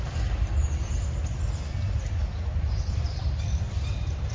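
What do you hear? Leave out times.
Outdoor forest ambience.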